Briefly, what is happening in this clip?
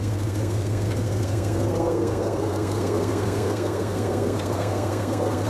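A 1976 Chevrolet C10's V8, supposedly a 350, idling while missing badly on two cylinders even though it is getting spark and fuel.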